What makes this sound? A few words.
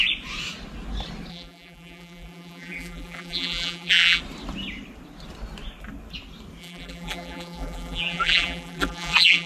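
birds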